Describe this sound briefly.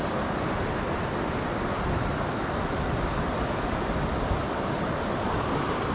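Rushing water of a clear, rocky mountain trout stream running over riffles and boulders, a steady rush.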